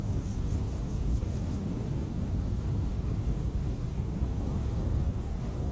berlin, kölner damm: brachland - borderline: fallow land
crickets in the formely "cord of death" of the berlin wall
borderline: august 3, 2011
Berlin, Germany, 3 August 2011, 18:35